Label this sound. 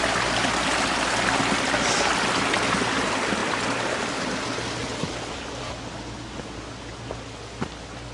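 stream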